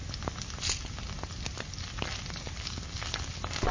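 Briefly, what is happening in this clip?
A few sharp clicks and knocks.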